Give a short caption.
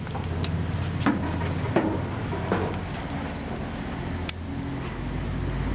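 Footsteps knocking on the steel deck and grating of a blast drill while walking into its machinery house, the steps landing at uneven intervals. A steady low mechanical drone runs underneath.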